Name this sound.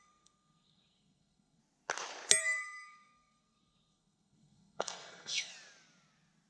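steel gong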